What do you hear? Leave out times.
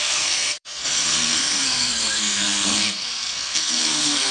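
Electric angle grinder with a thin cut-off disc cutting through sheet steel: a loud, steady grinding hiss over the motor's whine, which dips and recovers as the disc is pushed into the cut.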